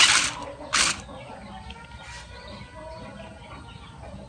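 Toy RC stunt car's small electric motors and plastic wheels whirring against a woven mat in short bursts: a half-second burst at the start and a shorter one about a second in, then only faint sound.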